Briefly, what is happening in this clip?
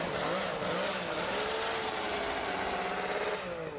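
The 2-stroke engine of a Can-Am Maverick X3 side-by-side running under load and revving up and down as it is driven.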